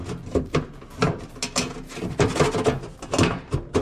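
A fabricated battery tray being lowered and fitted down into an electric trike's frame: a run of irregular knocks, clunks and scrapes.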